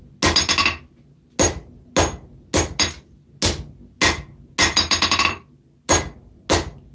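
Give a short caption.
Hand hammer striking red-hot 1095 high-carbon steel on an anvil, drawing out and shaping a knife blade's point.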